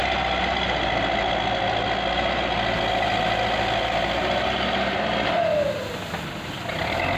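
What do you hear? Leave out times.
Bull HD76 backhoe loader's diesel engine and hydraulics working under load, with a steady whine.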